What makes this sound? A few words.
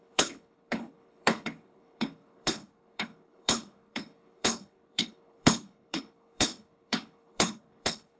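hammer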